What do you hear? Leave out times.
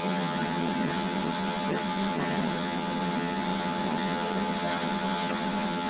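Steady electrical hum with two constant tones, with a few faint, short clicks scattered through it.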